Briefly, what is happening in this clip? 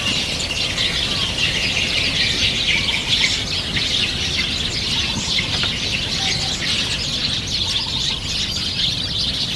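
Dense, continuous chorus of birds chirping.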